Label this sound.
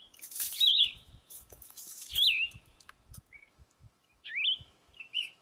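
bird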